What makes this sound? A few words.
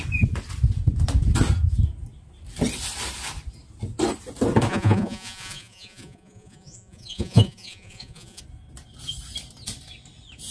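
butane torch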